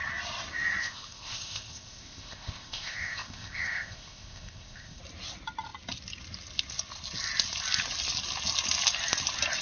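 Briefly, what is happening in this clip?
Stuffed paratha frying in oil on a cast-iron tawa over a wood fire.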